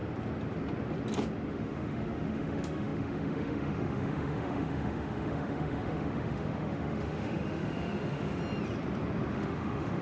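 Steady rumble of idling emergency vehicles and freeway traffic, with a few faint clicks and a brief high-pitched tone about three-quarters of the way through.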